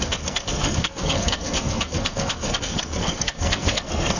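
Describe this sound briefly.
1931 Wickström 10–12 hp stationary petrol engine running steadily, its exhaust beating in a quick, even rhythm.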